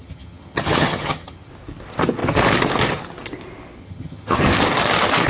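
A takeaway bag rustling as hash browns are pulled out and set down on a plate, in three bouts with short pauses between.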